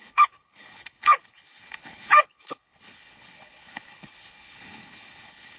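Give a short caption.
German Shepherd puppy barking.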